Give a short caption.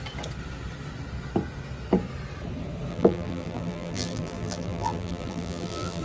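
A glass mason jar and a stainless steel bowl clinking and knocking as they are handled and set down on the floor.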